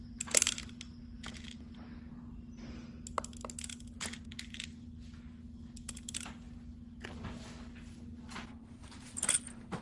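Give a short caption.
Small balls dropping and landing with sharp clicks and clinks in irregular bursts, over a steady low hum.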